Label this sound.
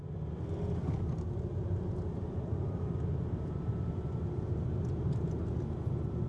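car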